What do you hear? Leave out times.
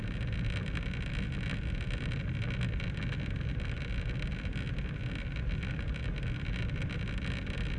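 Cabin noise of a Ryanair Boeing 737-800 on final approach heard at the window: a steady hum of engines and rushing air.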